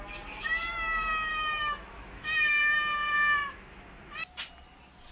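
Adult calico cat meowing: a short rising meow at the start, then two long drawn-out meows about a second and two and a half seconds in, the second the loudest, and a brief meow shortly after.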